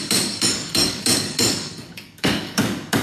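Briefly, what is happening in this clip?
Claw hammer striking a long steel bar against a microwave oven transformer in a vise, driving its copper winding out of the steel core.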